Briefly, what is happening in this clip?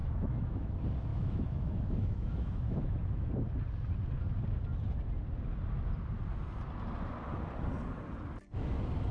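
Steady road-traffic noise with a low rumble and wind buffeting the microphone.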